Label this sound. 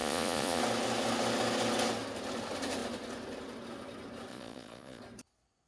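power saw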